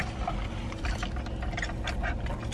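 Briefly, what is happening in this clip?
Steady low hum inside a car cabin.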